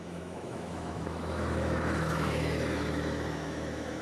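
A motor vehicle passing by, its engine and road noise swelling to a peak a little over two seconds in and then fading away.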